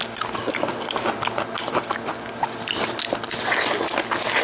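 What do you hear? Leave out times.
Close-miked wet chewing and mouth clicks of someone eating spicy braised goat head meat, a string of short sharp smacks.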